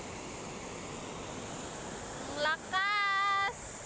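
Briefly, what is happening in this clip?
Brown floodwater rushing over a road crossing, a steady rushing noise with wind buffeting the microphone.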